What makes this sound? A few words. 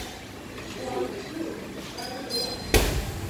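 punching bag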